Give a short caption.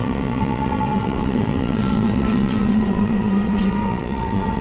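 Queensland Rail IMU 120-series electric train heard from inside the carriage: steady running noise under the whine of its Adtranz traction propulsion. The whine glides slowly down in pitch as the train slows for its next stop.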